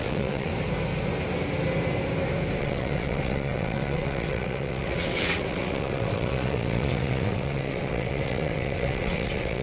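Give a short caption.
Steady engine and road rumble heard inside the cabin of a MAN A22 Euro 6 single-deck bus driving along, with a few brief knocks from the cabin.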